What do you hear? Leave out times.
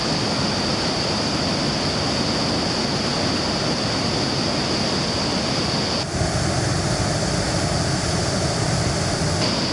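Iguazu Falls' massive waterfalls pouring into the gorge: a steady, loud rush of falling water.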